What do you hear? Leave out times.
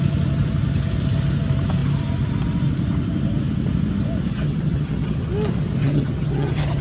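A steady low motor drone.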